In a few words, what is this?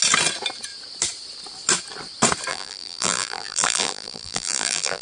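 knocking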